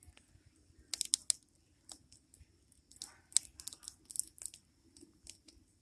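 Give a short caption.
Wood fire crackling.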